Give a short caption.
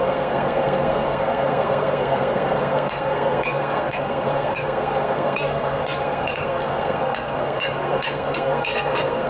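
Metal spoon clinking and scraping against the bowl while scooping sauce and spreading it on a toasted bun: repeated light clinks, some ringing briefly, over a steady hum.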